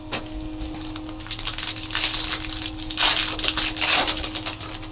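Crinkling and tearing of a foil trading-card pack wrapper being ripped open by hand, an irregular crackle lasting about three seconds from a second or so in.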